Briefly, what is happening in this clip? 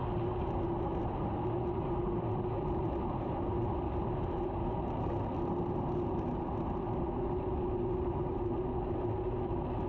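Steady wind and road noise from a road bicycle riding at speed, heard through a handlebar-mounted camera microphone.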